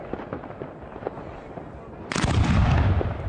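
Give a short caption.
4-inch aerial firework shells bursting overhead.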